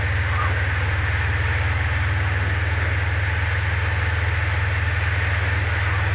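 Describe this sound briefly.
Diamond DA20 light aircraft's piston engine and propeller droning steadily in flight, heard inside the cockpit along with a steady rush of airflow noise.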